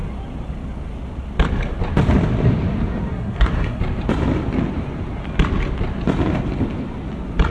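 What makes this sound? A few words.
fireworks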